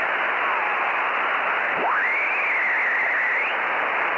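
Shortwave radio static with a heterodyne whistle sliding in pitch, the sound of a receiver being tuned across signals. The whistle falls in the first second, sweeps sharply up about two seconds in, wavers, then climbs once more and stops.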